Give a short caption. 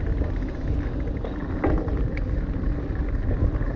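Bicycle rolling over brick and stone paving.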